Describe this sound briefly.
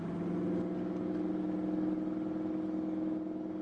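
A boat's engine runs with a steady drone, heard from aboard. Its pitch steps a little a few times.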